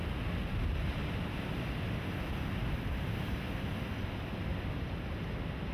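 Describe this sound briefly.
Sea waves and surf washing steadily, with wind rumbling on the microphone.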